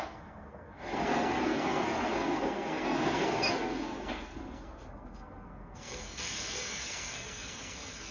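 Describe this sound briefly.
Pressurised gas hissing in three bursts: two long rushing bursts.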